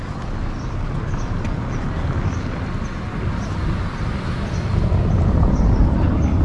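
Outdoor street ambience dominated by a low, fluctuating rumble that grows louder about five seconds in, with faint light ticks above it.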